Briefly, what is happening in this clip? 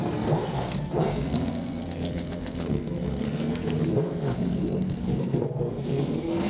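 Racing car engines idling and being blipped, the revs rising and falling again and again in a loud, continuous engine din.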